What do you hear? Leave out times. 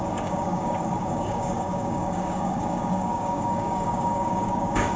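Scattered clanks of a metal spoon against a frying pan over a steady low hum.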